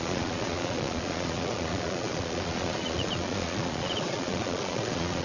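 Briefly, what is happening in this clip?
Waterfall rushing steadily, a constant full hiss of falling water over rock.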